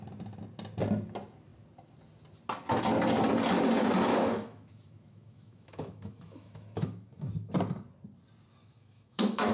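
Clear plastic bottle rack being worked loose and lifted out of an LG refrigerator door: scattered plastic knocks and clicks, with one loud, noisy clatter of about two seconds near the middle and a few more knocks near the end.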